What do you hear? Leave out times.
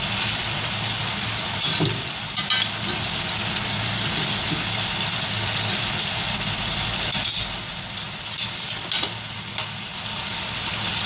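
Kabocha pumpkin wedges frying in oil in a pan: a faint, steady sizzle with scattered sharp clicks as metal tongs turn the wedges.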